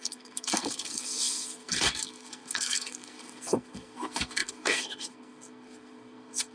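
A cardboard trading-card box being handled and moved by hand: a soft rustle, then several sharp knocks and taps, over a faint steady hum.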